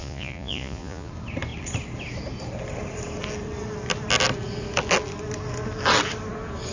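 Honeybees buzzing around an open hive, one droning steadily close by from about two and a half seconds in. A few brief knocks of the hive parts being handled come in the second half.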